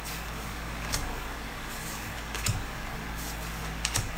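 Three faint clicks, about a second and a half apart, of baseball trading cards being handled and set down one after another, over a low steady hum.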